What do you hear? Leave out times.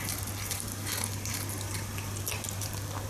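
A cat biting and chewing blades of cat grass.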